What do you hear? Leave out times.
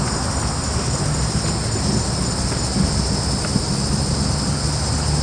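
Steady chorus of evening insects, a continuous high shrill drone with a faint fine pulse, over a low steady rumble.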